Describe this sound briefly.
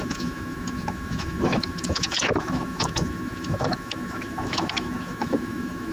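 Mallet knocks and steel sash clamp handling on a beech door frame.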